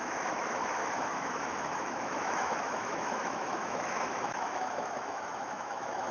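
Steady rushing background noise with no distinct calls or sudden sounds.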